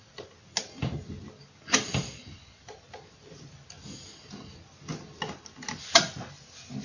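Irregular light clicks and taps of a screwdriver against a long fixing screw and the plastic faceplate of a wall socket, as the screw is fed toward the back box's screw hole. The loudest taps come about two and six seconds in.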